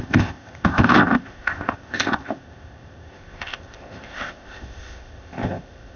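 Handling noise: clothes rustling and light knocks of plastic as things are moved on and around a plastic toy box, in a few short bursts, the busiest about half a second in.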